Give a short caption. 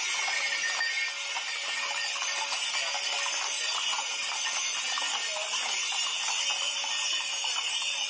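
Hooves of a column of ridden horses clopping on a paved street, many steps overlapping.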